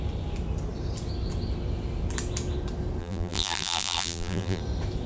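Light metallic clicks of a bit and hex adapter being fitted into the chuck of a Milwaukee M12 cordless tool, then a short dense rattle of clicks, under a second long, a little past halfway.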